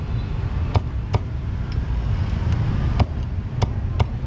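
A meat cleaver chops through roast poultry on a thick round wooden chopping block: about seven sharp chops at an uneven pace, over a steady low background rumble.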